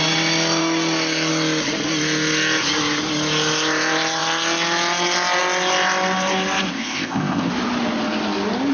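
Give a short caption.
Historic racing sports cars driving past at speed on a wet track, one after another. Their engine notes rise and drop as they change gear, over the hiss of tyres throwing up spray.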